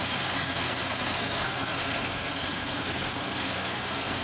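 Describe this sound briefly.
A vertical machining centre (VMC) milling.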